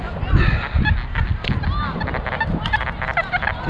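XP Deus metal detector giving a run of short, warbling, broken tones as the coil sweeps the ground: the jumbled signal of a junky-sounding target.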